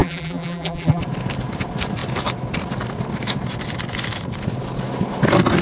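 Scissors snipping open a plastic parts package, with light crinkling and small clicks. Just before the end, the aluminium suspension links clink as they are tipped out onto the silicone mat.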